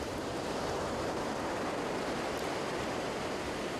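Steady wash of surf breaking on a beach, an even rushing noise, with one faint tick about two and a half seconds in.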